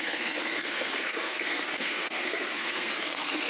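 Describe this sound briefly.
Steady rush of running water.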